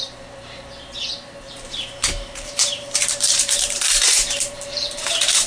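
Trading cards flicked and slid against one another by hand as a stack is sorted, with soft rustling and a few sharp card snaps, the loudest a little past halfway.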